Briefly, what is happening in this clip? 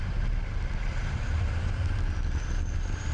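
A heavy loader's diesel engine running steadily as the machine drives over a coal pile: a deep, continuous rumble with a thin high whine that rises and falls slowly.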